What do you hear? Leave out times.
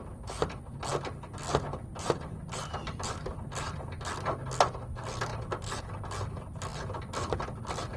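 Hand ratchet clicking in short, irregular strokes as it works a fastener on the airbag sensor mount.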